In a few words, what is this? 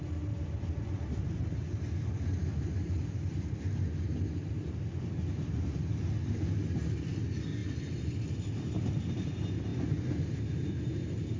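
train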